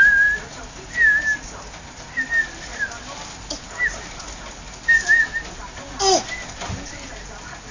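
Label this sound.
whistling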